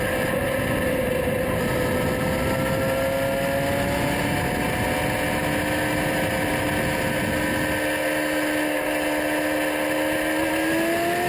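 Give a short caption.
Sport motorcycle engine at speed, heard from on board.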